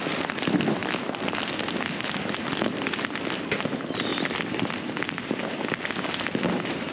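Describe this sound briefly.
Massed fireworks and firecrackers going off all over a city, countless overlapping bangs, pops and crackles blending into one continuous din, with a few short high whistles among them.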